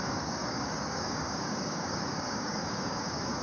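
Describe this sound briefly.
Great Falls of the Potomac River: whitewater rushing over rocky falls and rapids, a loud, steady, unbroken rush of water.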